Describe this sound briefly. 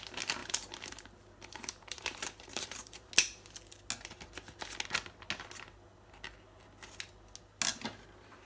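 Plastic bag of tempura flour crinkling as it is handled.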